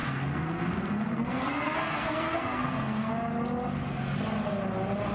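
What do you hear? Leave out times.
Nissan 350Z's V6 engine revving hard on track, its pitch climbing and falling again and again as the throttle is worked, over a steady rushing hiss.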